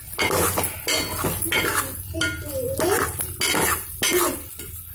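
Metal spoon scraping and clinking against a metal pot while stirring boiled eggs through a thick masala gravy, in a string of irregular strokes.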